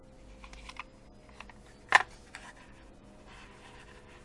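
Cheap plastic optical mouse being handled and slid on a wooden bench: scattered light clicks and taps, with one sharp click about two seconds in.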